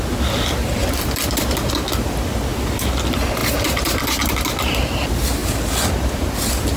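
Bristle hairbrush scratching through hair in short, quick strokes, in several runs, the fastest run of strokes about three and a half seconds in.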